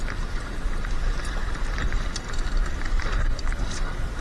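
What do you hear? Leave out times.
Strong wind buffeting the microphone aboard a Laser 2 sailing dinghy in a breeze of about 23 knots, with a steady rush of water along the hull and scattered small clicks and rattles from the boat's fittings.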